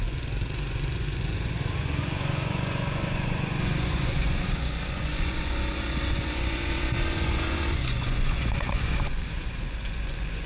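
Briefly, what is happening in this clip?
Motorcycle engines running on the move, the pitch rising and falling with throttle and gear changes, over a steady rumble of road and wind.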